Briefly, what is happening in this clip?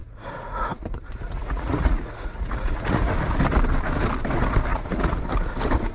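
Trek Slash 7 mountain bike rolling down a loose dirt and stone trail: tyres crunching over the ground and the bike rattling.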